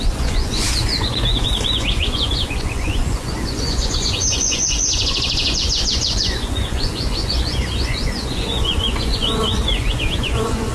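Outdoor natural ambience: repeated high chirps with a fast trill in the middle, over a low rumble, cutting off suddenly near the end.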